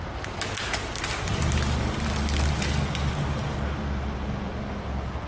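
Pine branches snapping and cracking in a quick series of sharp cracks, then a heavy engine, likely the crane's, running with a steady low drone for about four seconds.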